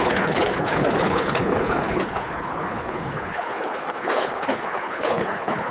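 Rumbling of a wooden crate on caster wheels being rolled over a box truck's floor. It stops abruptly about three and a half seconds in and gives way to a few separate knocks and footsteps as cardboard boxes are handled.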